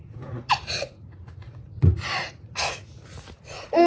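A young girl's short breathy gasps and exhalations, a single knock about two seconds in as the phone filming her is handled, and a brief voiced cry near the end.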